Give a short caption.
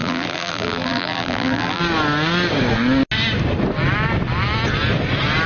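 Small youth mini-quad ATV engines revving up and down over and over as riders pass, with other engines running underneath.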